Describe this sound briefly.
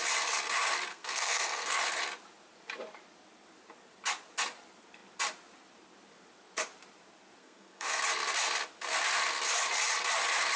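Small 9 g hobby servos whirring and buzzing in short, stop-start bursts as the transmitter sticks swing the foam model's control surfaces back and forth.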